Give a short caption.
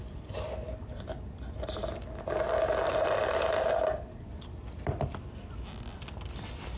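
Slurping a drink through a straw: a few short sips.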